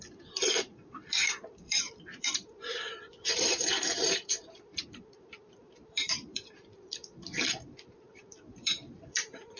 Eating slurping borscht soup at the festival
eastern, lunch, russian, food, soup, taste, dishes, slavic, bowl, beetroot, slurping, borscht, red, smak, eating, ukraine, festival, coisine, ukrainian, beet, lithuanian, european, polish, cabbage